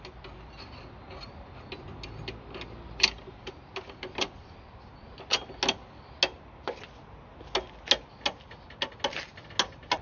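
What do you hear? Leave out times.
Scissor jack being cranked up with a hooked steel crank rod: a long run of metallic clicks and clanks as the rod turns in the jack's screw eye.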